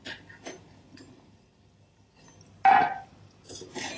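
Perforated steel ladle knocking and scraping against a stainless-steel kadhai while lifting fried methi kadbole out of the oil: a few light clinks, one loud clank about three seconds in, then a short run of clinks near the end.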